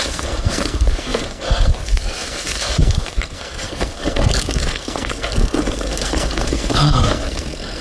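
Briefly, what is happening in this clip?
Mountain bike riding fast down a leaf-covered dirt singletrack: tyres rolling over leaves and dirt.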